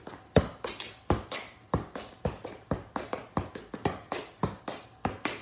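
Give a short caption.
A soccer ball being juggled on the feet.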